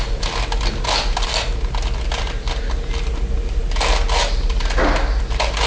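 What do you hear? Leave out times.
Plastic Rubik's-style puzzle cube being turned by hand: rapid runs of clicking and clacking as its layers are twisted.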